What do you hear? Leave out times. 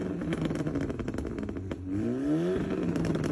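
Volkswagen Golf's exhaust as the parked engine is revved again and again, each rev rising sharply and falling back, with crackles and pops as it drops.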